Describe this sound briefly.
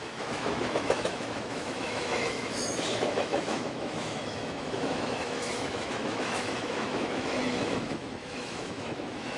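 BNSF intermodal stack train's cars rolling past at track speed, a steady rumble with the wheels clacking over the rail joints.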